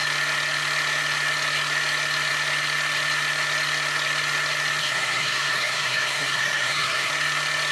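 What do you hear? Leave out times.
A few knocks.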